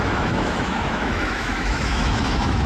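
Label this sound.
jet airliner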